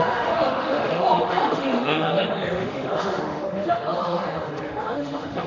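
Indistinct chatter: several voices talking over one another, with no clear words.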